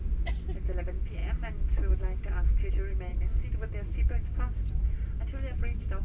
Berlin, Tegel Airport - landing
(binaural) landing at the Tegel airport. hum of the engines, the mics could't handle the pressure of the actual landing so there is some distortion. Crew welcoming the passengers to Berlin (this is always strange - they just arrived as well :). Plane circling on the runway, people unbuckling their belts, taking out hand luggage.